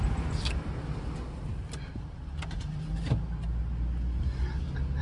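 Car engine running at low speed, heard from inside the cabin as a steady low rumble, with a few light clicks.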